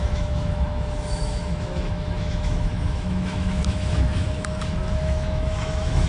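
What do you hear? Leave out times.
Ukrainian Railways sleeper coach running, heard from inside: a steady low rumble of wheels on track with a faint steady whine.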